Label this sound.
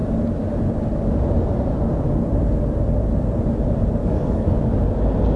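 choir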